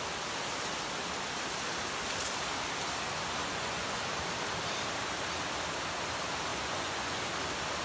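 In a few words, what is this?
water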